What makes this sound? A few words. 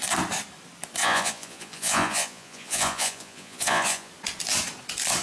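knife chopping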